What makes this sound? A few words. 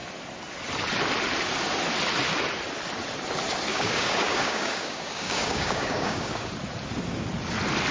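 waves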